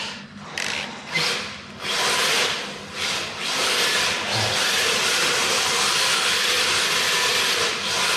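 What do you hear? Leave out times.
MST radio-controlled drift car running on a tiled floor: its hard drift tyres hiss and scrub across the tiles as it slides.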